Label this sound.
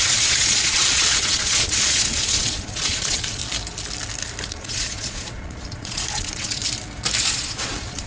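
aluminium foil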